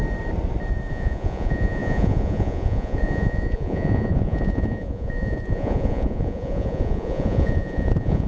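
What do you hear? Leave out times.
Heavy wind rushing over the microphone of a paraglider in flight.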